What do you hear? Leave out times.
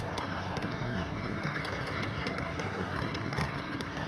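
Toy electric train running past on its track: a steady running noise from the locomotive's motor and rolling wheels, with scattered clicks of the wheels over the track joints.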